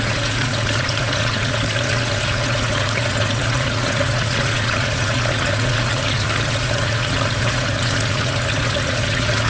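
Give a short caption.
Steady, muffled rush of moving pond water picked up by a submerged camera, with a low steady hum underneath.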